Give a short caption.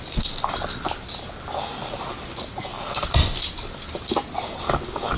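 A dog chewing and gnawing a rubber toy bear, tearing pieces off it: irregular crunches and clicks of teeth on rubber.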